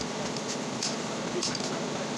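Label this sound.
bearing tapping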